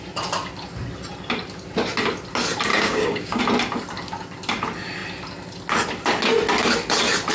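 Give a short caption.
Metal spoon scraping and clinking against a kadhai while stirring thick jaggery and rice-flour dough, with ghee just added to help it pull away from the sides.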